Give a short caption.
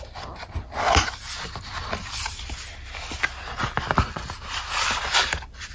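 Cardboard folder being handled and opened: paper and card rustling and sliding as a card is drawn out.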